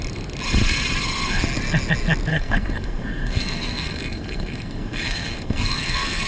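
Spinning reel working against a hooked permit on a bent rod, giving an intermittent gritty mechanical whir. A thump comes a little under half a second in, and a quick run of clicks about one and a half seconds in.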